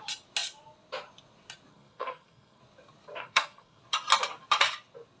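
Metal spoon clinking and scraping against a stainless steel tray while stirring a liquid marinade: a string of light, irregular clinks, the loudest coming close together near the end.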